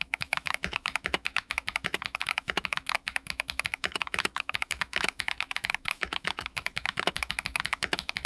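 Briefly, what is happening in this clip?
Fast, continuous typing on a VortexSeries GT6 65% mechanical keyboard modded with a polycarbonate plate, softer gaskets, KTT Strawberry linear switches and AKKO ASA keycaps: a dense run of keystroke clacks, broken by a few brief pauses.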